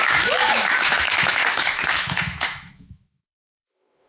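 Audience clapping and cheering, with a few rising-and-falling whoops. The applause fades and cuts to silence about three seconds in.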